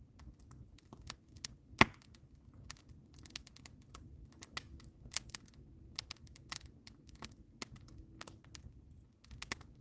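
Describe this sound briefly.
Wood fire crackling in a steel fire ring, split logs and green evergreen boughs burning: irregular sharp snaps with a few louder pops, over a faint low rumble.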